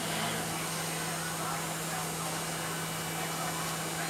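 Steady low hum, such as a motor or appliance running, over faint room noise.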